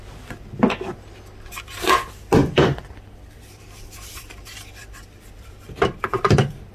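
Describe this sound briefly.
Ryobi One+ 18V cordless power tool motor run in short trigger pulls, whirring up and stopping: three quick bursts.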